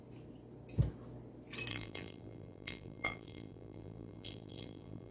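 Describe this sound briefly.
Measuring spoons clinking and tapping against a glass mixing bowl of flour: a handful of separate clinks.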